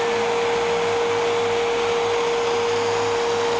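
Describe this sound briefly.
A Bosch plunge router and a Bosch GAS 15 PS wet/dry extractor start together, because the extractor switches on automatically through its power-tool socket. They run with a steady high whine over a rush of suction air, and wavering tones come in as the router bit cuts the wooden frame.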